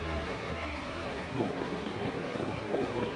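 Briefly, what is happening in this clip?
Floodwater rushing and splashing steadily along the side of a vehicle as it drives through a deeply flooded street, with a low rumble underneath.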